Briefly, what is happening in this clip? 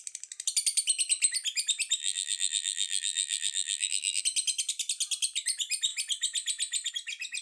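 Lovebird singing 'ngekek panjang': a long, rapid chattering trill of shrill, evenly repeated notes.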